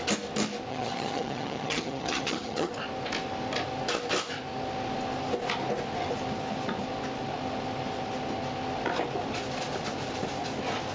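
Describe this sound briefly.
Steady background hum with scattered light clinks and knocks, bunched in a few clusters, from screws and tools being handled on a plywood workbench.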